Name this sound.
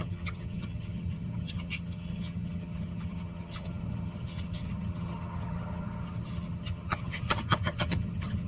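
spoon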